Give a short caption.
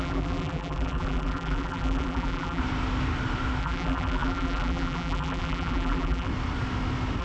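KTM Duke motorcycle's single-cylinder engine pulling hard through the gears.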